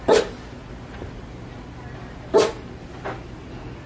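Rat terrier barking: two sharp single barks about two seconds apart, with a much softer third bark shortly after the second.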